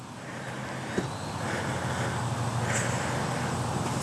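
Distant road traffic: a steady low engine rumble that grows a little louder.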